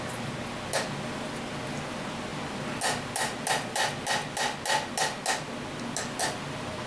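Sharp metal clicks from the valves and cylinder head of a Chevy 350 as they are handled: one click, then a run of about ten at roughly four a second, then two more.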